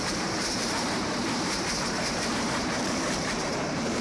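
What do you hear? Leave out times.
Passenger coaches of a locomotive-hauled train rolling past at speed close by, the wheels clicking over the rail joints.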